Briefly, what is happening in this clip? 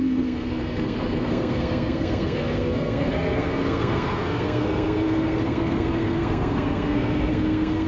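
Motorcycle engine running hard at speed over steady wind rush. Its pitch falls, climbs and falls again several times as the throttle opens and closes.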